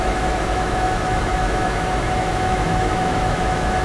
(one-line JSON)
{"title": "Kaunas, Kaunas, Lithuania - Train station waiting hall atmosphere", "date": "2021-02-26 19:00:00", "description": "Large reverberant waiting hall of Kaunas city train station. Recorded with ZOOM H5.", "latitude": "54.89", "longitude": "23.93", "altitude": "37", "timezone": "Europe/Vilnius"}